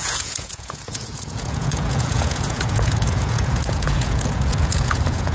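Small fire of silver birch bark and kindling crackling with a few sharp pops, as thin twigs are laid on it, over a low rumble.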